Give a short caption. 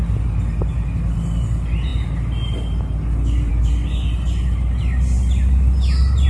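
Outdoor ambience.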